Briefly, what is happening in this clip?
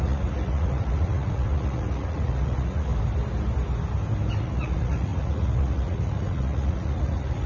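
Steady creekside outdoor ambience, a low rumble under a soft hiss.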